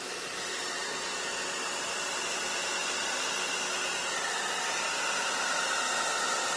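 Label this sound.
hair dryer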